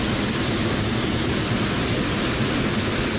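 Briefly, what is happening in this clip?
Steady rush of a waterfall at the head of a mountain stream, loud.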